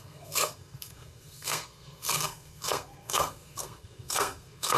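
Large kitchen knife chopping fresh coriander finely on a wooden cutting board: about nine separate cuts at an uneven pace, each a short knock of the blade on the wood.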